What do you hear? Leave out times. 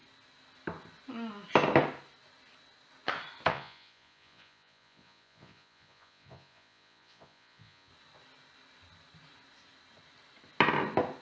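Irregular wooden knocks and clicks of a wooden rolling pin on a wooden cutting board as dough is rolled out.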